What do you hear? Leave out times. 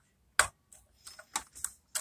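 Irregular, quiet clicks and taps of plastic Lego minifigures and bricks being handled and pressed into a Lego airplane's cabin, with light rustling.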